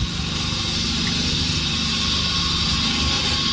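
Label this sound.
water pump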